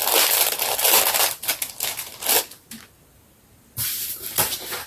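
Thin plastic packaging crinkling and tearing as a cutting die is taken out of its packet, in a run of short rustles. About a second of quiet follows, then softer rustling.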